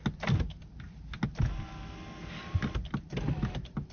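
Repeated clicks of a Mercedes C300's door-mounted power-seat switch being pressed, with the electric seat motor whining faintly from a little before halfway.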